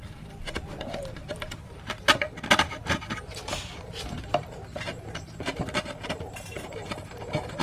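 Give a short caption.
A chisel pushed by hand chops and pares waste wood from between dovetail pins, giving a run of sharp, irregular clicks and cracks.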